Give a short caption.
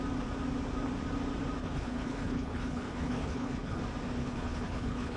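A bike's motor running at a steady speed, its hum drifting slightly in pitch, over a low rumble of wind and tyres on sand.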